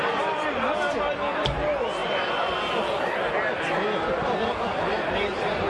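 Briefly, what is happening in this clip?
Rink ambience at an outdoor bandy match: many distant voices of spectators and players, with scattered knocks from sticks and ball on the ice.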